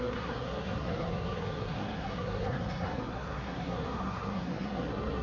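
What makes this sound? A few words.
forklift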